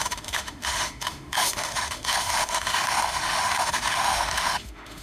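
Comandante C40 MK3 hand coffee grinder with Nitro Blade burrs grinding coffee beans one click from zero, its finest range, the burrs crunching the beans under heavy resistance. It starts as a few separate crank strokes, runs into steady grinding, and stops abruptly near the end.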